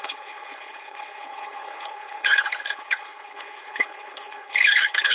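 Paper template being torn away from a fabric epaulette: short bursts of paper tearing and crinkling, starting about two seconds in, the loudest near the end.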